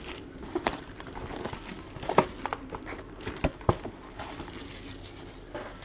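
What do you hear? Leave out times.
Trading card pack wrappers being torn open and crinkled, with scattered sharp snaps and clicks of handling.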